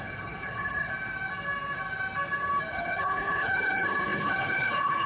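Emergency-vehicle sirens, several at once, each stepping back and forth between two tones at different pitches so that they overlap. They grow louder about half a second in, over the low rumble of vehicles.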